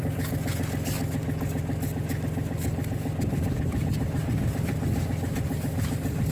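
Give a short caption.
Vehicle engine idling steadily.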